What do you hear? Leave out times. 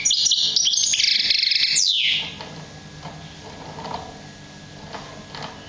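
Young goldfinch singing.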